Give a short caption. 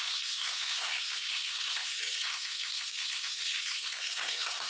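Masala-coated fish pieces sizzling steadily as they shallow-fry in hot ghee on a flat iron tawa, with occasional light clinks as a fork and tongs turn them.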